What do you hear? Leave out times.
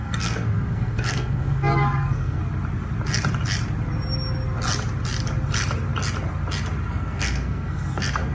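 A hand ratchet clicking in quick, uneven runs as the bolts holding a new conductor plate are run down on a Mercedes 722.6 transmission valve body.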